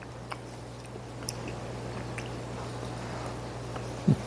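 A man quietly chewing a mouthful of pork and buckwheat porridge, with scattered small mouth and spoon clicks and a short low "mm" near the end, over a steady low hum.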